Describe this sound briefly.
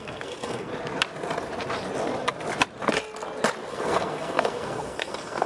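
Skateboard wheels rolling on smooth concrete.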